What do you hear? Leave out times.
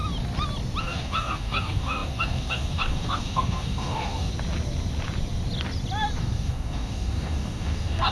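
A dog.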